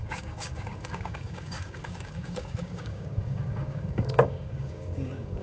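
A large knife cutting through a big red fish on a wooden board: soft wet scraping and slicing with a few sharp knocks of the blade, the loudest about four and a half seconds in, over a steady low hum.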